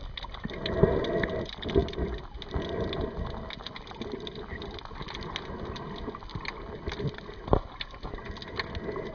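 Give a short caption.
Muffled water noise picked up by a submerged camera.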